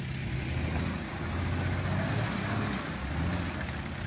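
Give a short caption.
Off-road 4x4 engine running at low speed through deep mud, its pitch rising and falling a few times as the throttle is worked.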